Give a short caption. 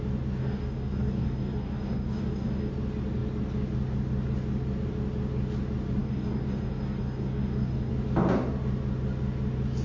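A steady low mechanical hum at an even level.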